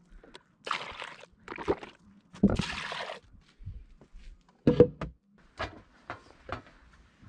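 Warm water taken from a muuripata, a wood-fired cast-iron cauldron, and poured in several short pours, with a few knocks of the vessel in between.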